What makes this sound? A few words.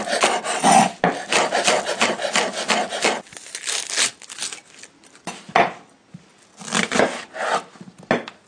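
knife chopping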